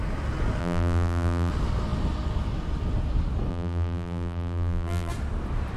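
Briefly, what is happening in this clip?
Highway traffic and wind rushing on the microphone while riding along a road.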